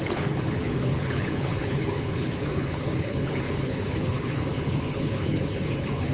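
Pool water churning and bubbling in a steady rush.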